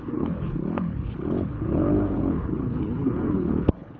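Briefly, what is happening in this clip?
Dirt bike engine revving up and down continuously under hard riding, its pitch rising and falling with the throttle.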